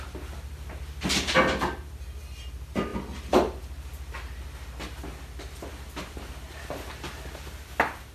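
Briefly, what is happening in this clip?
Scattered knocks and clinks of glazed ceramic pieces being set down and shifted on a table.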